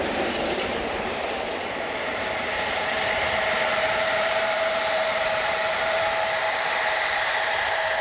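Jet airliner engines running: a steady rushing noise with a whine that comes in about two seconds in and holds, growing somewhat louder.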